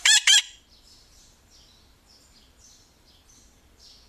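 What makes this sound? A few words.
bird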